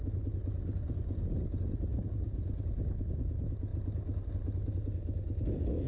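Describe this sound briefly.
Ducati Monster S2R 1000's air-cooled L-twin engine running under way.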